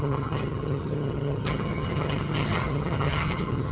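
Truck-mounted borewell drilling rig's engine running steadily, with three short, harsh bursts of noise from the rig about a second apart in the second half.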